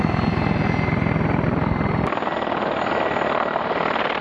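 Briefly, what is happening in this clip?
Mi-35 attack helicopter flying low: steady rotor noise under the high whine of its twin turboshaft engines.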